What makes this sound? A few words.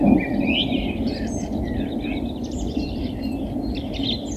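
songbird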